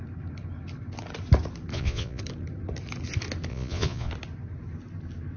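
Clear plastic bag crinkling in scattered crackles and clicks as it is handled, with a couple of low knocks about a second and a half and two seconds in.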